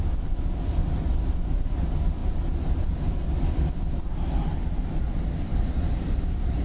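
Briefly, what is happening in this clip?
Northstar commuter train running along the track, heard from inside the passenger coach: a steady low rumble.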